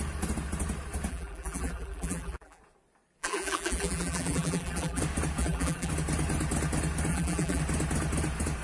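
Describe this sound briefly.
Harley-Davidson Sportster 883's air-cooled V-twin idling through its stock mufflers, which have been cut open.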